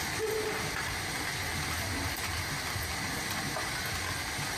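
A few faint clicks and taps of a screwdriver working screws into the sheet-metal cooling tins of a Volkswagen air-cooled engine, over a steady hiss.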